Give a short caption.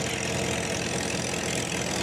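Vintage farm tractor engines idling steadily, a continuous low running sound without breaks.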